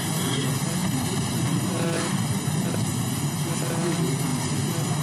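Steady low hum of a large debating chamber with an indistinct murmur of voices in the background, no one speaking clearly.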